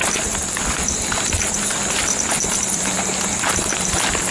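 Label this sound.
footsteps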